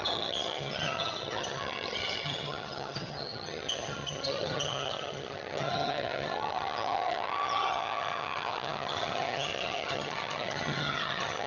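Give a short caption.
A basketball being dribbled on a hardwood gym floor, in repeated bounces, with voices of players and spectators calling out across the gym.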